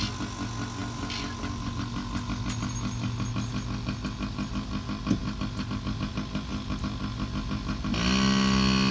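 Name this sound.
motorcycle engine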